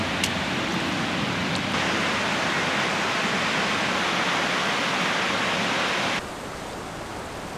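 Waterfall and river rapids rushing steadily. The sound grows louder about one and a half seconds in, then cuts suddenly to a softer river flow about six and a half seconds in.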